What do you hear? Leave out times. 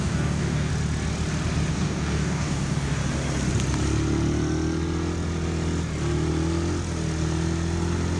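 ATV engines running under way, the pitch rising and falling as the throttle changes, over a dense rush of noise from water splashing under the wheels as the quads ford a shallow river.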